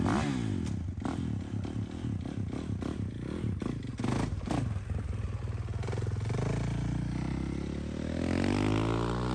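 KTM 450 single-cylinder four-stroke dirt bike engine running, with scattered clattering. From about five and a half seconds in it revs up in one long rising pull as the bike accelerates away. The sound drops off suddenly near the end.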